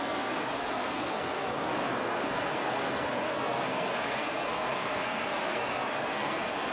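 Steady rushing noise inside the cockpit of an IAI Kfir fighter jet in flight, its turbojet engine and the airflow over the canopy blending into an even roar without change.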